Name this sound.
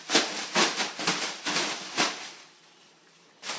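plastic bag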